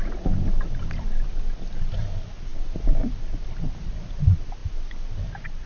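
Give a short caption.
Muffled, irregular low rumbling and knocks of water moving around a camera held underwater, with handling bumps and a few faint clicks.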